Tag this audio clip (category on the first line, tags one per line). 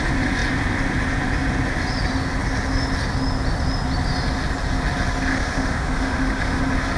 Soundscapes > Nature
sound-installation
natural-soundscape